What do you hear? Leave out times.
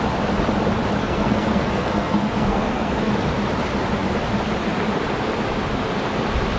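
Water of a rocky stream rushing and splashing over small falls, a steady continuous rush.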